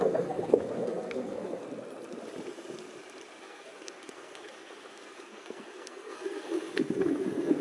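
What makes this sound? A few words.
scuba bubbles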